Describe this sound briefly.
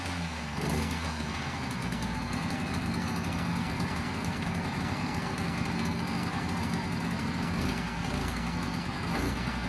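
Small two-stroke bicycle-kit engine on a motorized bicycle running steadily at idle, with only slight wavers in speed.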